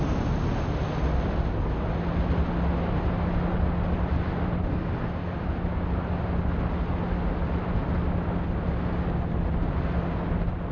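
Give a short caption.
E-flite Opterra flying wing in flight, heard from its onboard camera: a steady rush of air over the microphone mixed with its brushless electric motor and propeller running.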